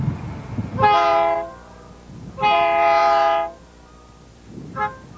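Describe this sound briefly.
Air horn of a Santa Fe SD40-2 diesel locomotive sounding three blasts as the train approaches: a short one, a slightly longer one.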